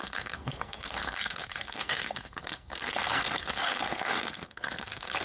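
A plastic foil trading-card pack wrapper being torn open and crinkled by hand, in dense crackly spurts with two short pauses.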